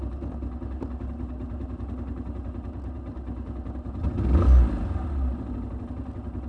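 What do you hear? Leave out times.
Kymco Quannon 125 single-cylinder motorcycle engine running at low speed in an underground car park.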